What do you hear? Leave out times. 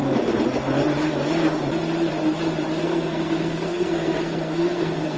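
High-powered countertop blender switched on abruptly and running at full speed, blending a packed jug of greens and berries into a smoothie.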